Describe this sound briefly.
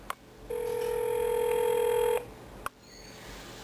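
Telephone ringback tone heard from a cordless phone handset while an outgoing call rings.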